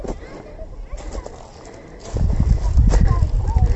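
Open-air ambience: an uneven low rumble on the microphone that gets louder from about halfway through, with faint distant voices and a few short high chirps.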